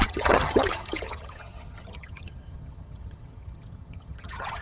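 A hooked taimen thrashing at the water's surface on the line, splashing hard through the first second and a half and again near the end, with a low rumble in between.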